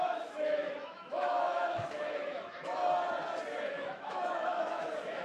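Wrestling crowd chanting in unison: a rhythmic two-note chant, a held higher note then a lower one, repeating about every second and a half.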